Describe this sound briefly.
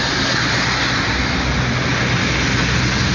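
ALn 668 diesel railcar pulling into a station.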